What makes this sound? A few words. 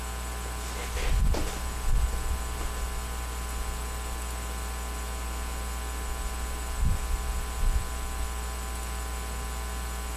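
mains hum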